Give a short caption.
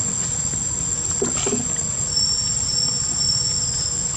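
Insects outdoors droning in one steady high-pitched note.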